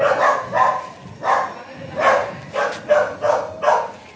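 A dog barking repeatedly, about nine short barks at an uneven pace.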